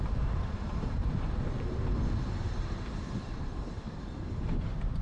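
Car moving slowly, a steady engine and road noise with a heavy low rumble of wind on the microphone at the open window. It eases off about four seconds in and picks up again.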